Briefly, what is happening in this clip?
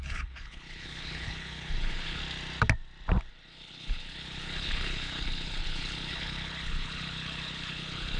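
Enduro motorcycle engine running.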